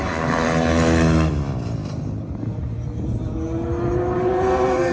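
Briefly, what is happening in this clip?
Racing superbikes at full throttle passing by one after another, each engine's pitch climbing as it nears and dropping as it goes past.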